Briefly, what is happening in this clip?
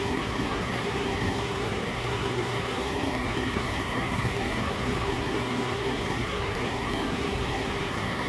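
Steady hum and hiss of a running film projector's motor and fan.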